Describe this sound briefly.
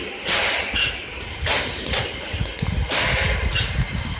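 Street tram moving off past the stop with a low running rumble, broken by a string of sharp knocks and short hissing bursts.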